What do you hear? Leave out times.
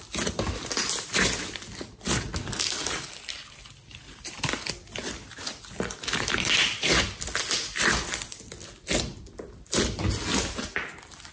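Glossy slime mixed with clay and glitter being squeezed, pressed and stretched by hand, giving wet, sticky crackles and squelches in uneven bursts.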